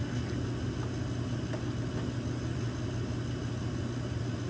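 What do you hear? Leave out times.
York gas furnace running steadily, its blower motor giving a constant low hum and groan over the airflow noise. The motor's run capacitor tests below its rated 7.5 µF, and the technician takes the weak capacitor to be the cause of the groaning.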